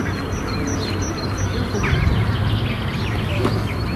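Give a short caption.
Outdoor ambience of small birds chirping, with a short high note repeated in quick runs, over faint background voices of people talking.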